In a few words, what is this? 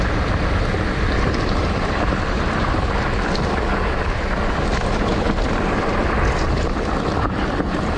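mountain bike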